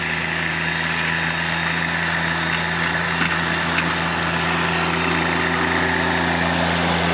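John Deere 318 garden tractor's air-cooled two-cylinder engine running at a steady speed while it pushes snow with its front blade. It grows slightly louder as the tractor comes closer.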